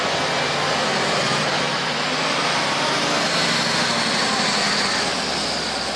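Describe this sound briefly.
Liebherr all-terrain mobile crane truck driving along a road.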